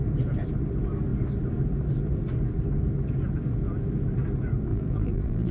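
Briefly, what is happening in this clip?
Cabin sound of an Airbus A330-200 taxiing on its Rolls-Royce Trent 700 engines at idle thrust: a steady low engine drone and taxi rumble, with a few faint clicks.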